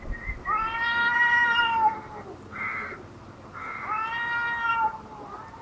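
Two domestic black-and-white cats yowling at each other in a standoff, two long drawn-out wails with a short harsher sound between them. The wails sound like a baby crying.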